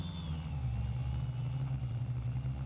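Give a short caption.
Brushless motors and propellers of a 450-size quadcopter, heard from a camera on its frame, humming and whining with the pitch rising and falling over and over as the motors speed up and slow down to hold position against strong wind gusts. Wind rushes across the microphone throughout.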